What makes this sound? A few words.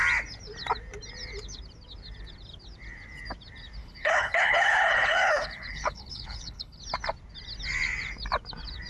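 chicken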